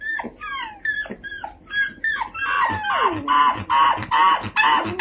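A young puppy squealing and whining: a quick run of short, high-pitched cries, each falling in pitch, a few per second. The cries grow louder and more drawn-out from about halfway.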